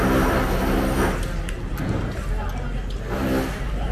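A motor revving loudly in two bursts. The first lasts about a second at the start, and a shorter one comes near the end.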